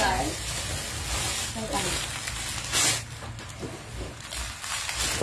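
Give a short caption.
Plastic bags of packaged clothing rustling and crinkling as they are handled and shuffled through a pile, with a few sharper crackles.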